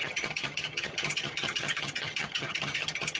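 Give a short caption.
A spoon stirred fast in a glass of tea, clinking against the glass in a rapid, even run of clicks.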